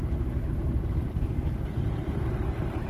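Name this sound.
truck engine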